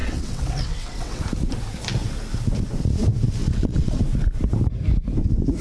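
Handheld microphone being handled and moved over the PA: irregular low rumbling with small knocks.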